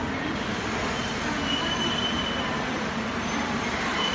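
Indian Railways Rajdhani Express passenger coaches rolling slowly past as the train pulls into the platform, with a steady rumble of wheels on rail. Short high-pitched brake squeals come a few times as it slows.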